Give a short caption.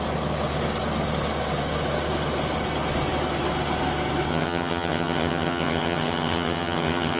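Shibaura tractor's diesel engine running steadily while the tractor pulls a disc levee-building attachment through a flooded rice paddy.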